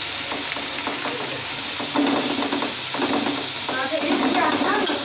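Mutton and onions sizzling as they fry dry in a steel pot, stirred and scraped with a metal spoon; the meat is being browned before any water goes in. A voice talks indistinctly twice, briefly midway and again near the end.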